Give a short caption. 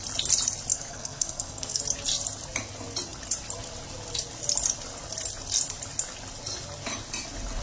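A puri deep-frying in hot oil in a stainless steel kadhai.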